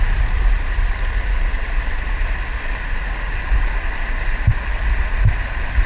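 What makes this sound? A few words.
weir water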